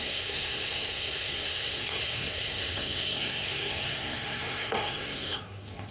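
TIG welding arc tacking a stainless steel pipe joint: a steady, even sizzling hiss of the arc and shielding gas, with a few sharp clicks, cutting off abruptly about five and a half seconds in.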